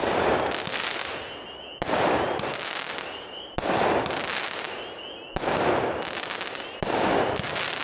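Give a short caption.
Black Cat 'Gunfighters from Hell' 49-shot 500-gram consumer firework cake firing.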